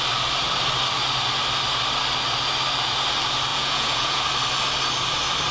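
Jobsite table saw running steadily while a pine strip is ripped: an even whirring hiss that does not rise or fall.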